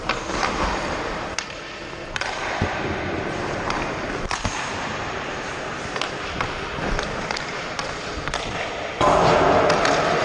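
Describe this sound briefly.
Ice skates gliding on a rink, with sharp clicks of a hockey stick blade tapping the puck while stickhandling.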